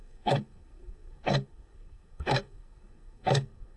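Clock ticking steadily, one sharp tick a second, four ticks in all.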